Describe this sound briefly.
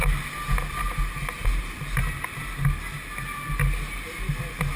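Muffled handling noise of a carried GoPro in its housing.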